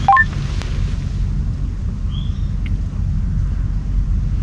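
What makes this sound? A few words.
beep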